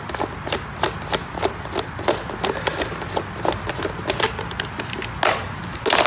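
Plastic clicks, taps and rattles of a welding helmet's head harness being worked loose and pulled out of the helmet shell by hand, with a sharper knock about five seconds in and a quick flurry of clicks near the end.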